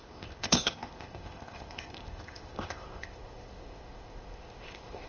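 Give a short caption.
Eating spicy bone marrow.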